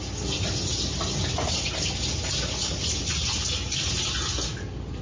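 Kitchen faucet running faintly while hands are rinsed under the stream; the water shuts off about four and a half seconds in.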